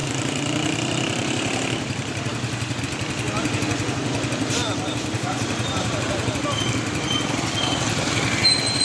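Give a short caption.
Road traffic with engines running, mixed with people's voices.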